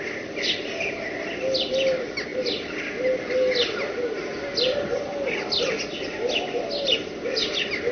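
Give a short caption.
Many small birds chirping in quick, short notes, with a pigeon-family bird cooing in repeated phrases.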